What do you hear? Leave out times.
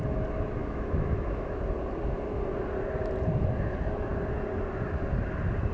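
Twin-engine widebody jet airliner at takeoff power, rolling down the runway and lifting off: a steady jet rumble with a constant whine running through it.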